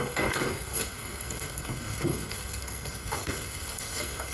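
Yakitori skewers sizzling over a commercial gas-and-charcoal grill, a steady hiss. A few sharp clicks cut through it, the loudest about half a second in.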